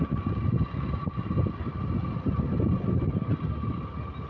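Motorcycle riding at steady speed, the engine running with a steady whine over heavy, gusty wind buffeting on the microphone.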